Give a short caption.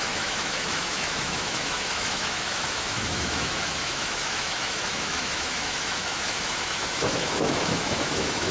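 Heavy rain falling steadily, with rolls of thunder.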